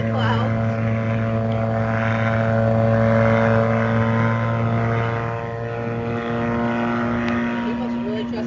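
One-man gyrocopter's engine and pusher propeller droning as it flies overhead, a steady pitched hum that dips slightly in loudness about five seconds in.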